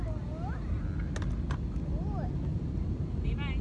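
Steady low rumble of a jet airliner's cabin in flight, with a voice briefly making swooping sounds and a few light clicks over it.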